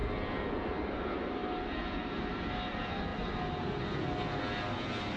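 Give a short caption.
Four-engine jet airliner's engines at takeoff power as it climbs out low overhead: a loud, steady roar with a high whine from the fans riding on top.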